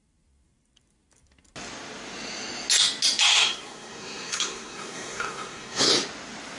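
A man close to the microphone breathing out or sniffing in several short, noisy bursts over a faint steady hiss, after near silence at the start; the loudest burst comes near the end.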